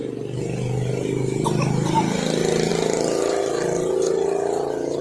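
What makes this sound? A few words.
vehicle engine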